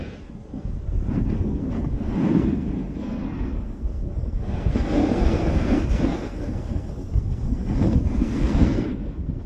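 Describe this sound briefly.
Snowboard sliding and carving on packed snow.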